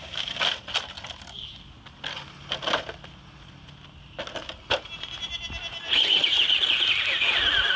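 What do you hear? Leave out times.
Traxxas Rustler RC truck's electric motor and drivetrain whining under throttle, its pitch wavering, in two long stretches.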